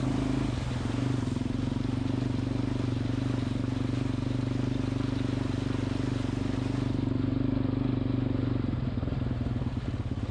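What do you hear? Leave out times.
Single-cylinder sport quad engine running at a steady pace, close up, with water splashing around the front wheels as it fords a shallow rocky stream.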